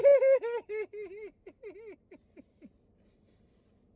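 A man laughing hard in a high pitch: a run of short "ha" pulses, about four a second, that slow and fade out about three seconds in.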